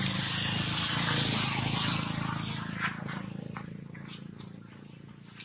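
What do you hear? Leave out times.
Outdoor background with a passing motorbike.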